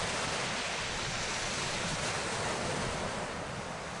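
Sea surf breaking and washing over a shingle beach, a wave surging louder about halfway through, with a low rumble of wind on the microphone.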